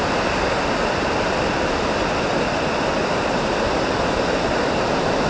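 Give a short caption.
Surf breaking and washing up a flat sandy beach: a steady, even rushing hiss.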